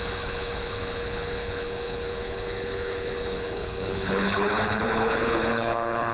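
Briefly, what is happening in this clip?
Align T-Rex 450 Pro electric RC helicopter in flight: a steady whine from its motor and rotor.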